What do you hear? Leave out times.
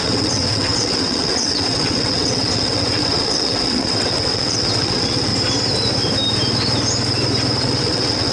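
Insects trilling in forest, one steady high-pitched drone.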